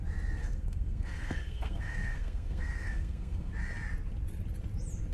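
A crow cawing repeatedly, about five caws under a second apart, over a steady low background rumble.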